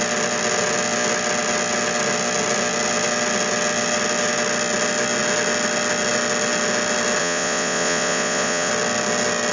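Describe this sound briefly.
Steady electrical hum and static hiss from a homemade radio rig built from a foil-wrapped cable spool, an ignition coil and a spark gap.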